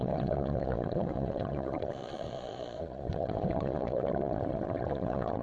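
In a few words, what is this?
breathing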